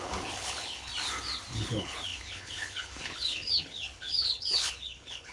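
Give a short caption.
Young chickens cheeping.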